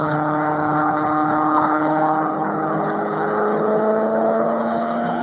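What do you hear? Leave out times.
Several cars on a road-racing circuit accelerating hard, their overlapping engine notes climbing steadily in pitch.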